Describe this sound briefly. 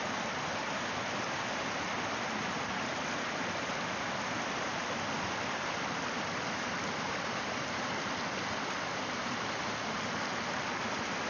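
Small brook running and splashing over stones.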